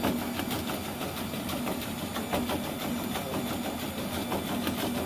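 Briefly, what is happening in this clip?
Treadmill running steadily with a fast, continuous clatter of a small two-legged robot's feet striking the moving belt, over a steady motor hum.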